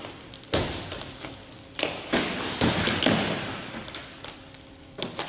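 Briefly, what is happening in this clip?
The windshield and roof of a 2016 Tesla Model S cracking and popping as a steel plate crushes down on the roof in a roof-strength test.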